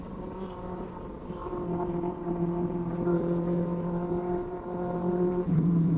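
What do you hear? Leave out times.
Benelli 600i inline-four motorcycle engine with a loud exhaust, heard from the rider's seat while riding. The note climbs on the throttle and falls away as it is rolled off, several times over, with a steady low drone in between.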